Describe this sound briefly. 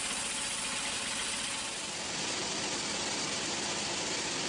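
Band sawmill running with a loud, steady machine noise. The noise shifts abruptly a few times.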